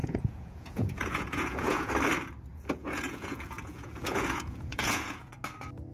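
A plastic garbage bag full of empty aluminium drink cans rustling, and the cans clattering inside it as the bag is handled and set into a shopping cart. The rustling comes in a few bursts: one long one, then two short ones.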